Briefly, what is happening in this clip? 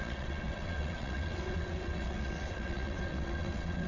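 Empty covered hopper cars of a long freight train rolling past, a steady rumble of steel wheels on rail with a faint steady high-pitched tone running through it.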